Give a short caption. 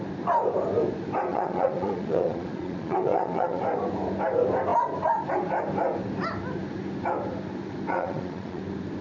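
Dogs in shelter kennels barking and yipping in repeated clusters of short barks, over a steady low hum.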